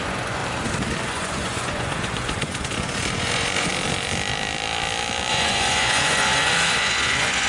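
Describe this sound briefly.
A procession of snowmobiles passing close by at parade speed, their engines running in a steady mixed drone.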